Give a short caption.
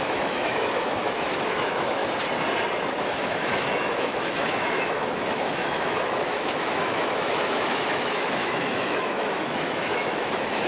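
Freight train hopper cars rolling past on a curve: a steady rumble of steel wheels on rail with clickety-clack over the joints and a faint wheel squeal.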